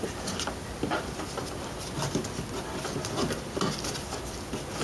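Light scattered clicks and taps of a plastic ATV handlebar cover being handled and worked free, with one sharper click about three and a half seconds in.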